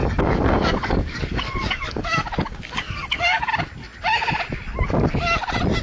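A flock of farmyard fowl (chickens, geese and ducks) calling over one another in many short, rising-and-falling calls, with a loud scuffling noise about half a second in.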